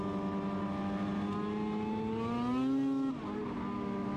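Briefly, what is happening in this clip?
Arctic Cat M8 snowmobile's 800 cc two-stroke twin running under throttle while riding.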